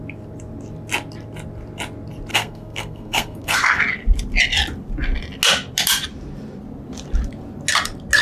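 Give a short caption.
Chopsticks and utensils clicking and clinking against a stainless steel mixing bowl while ingredients are added and mixed.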